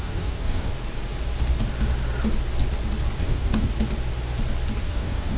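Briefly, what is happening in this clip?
Typing on a computer keyboard: scattered keystrokes with short pauses between them, over a steady low hum.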